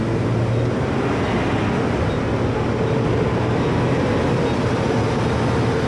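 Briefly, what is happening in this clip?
A Mack garbage truck's diesel engine and road noise heard from inside the cab while driving.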